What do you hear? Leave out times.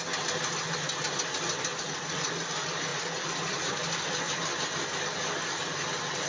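Coconut-coir spinning machine running steadily, its motor driving a fast-turning yarn spool.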